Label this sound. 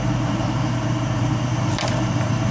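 hum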